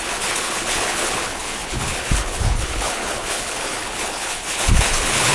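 Pastry brush being worked around the inside of a metal bowl to spread oil, a faint soft brushing. A few dull low thumps come from the bowl being handled, two a little before halfway and the loudest near the end.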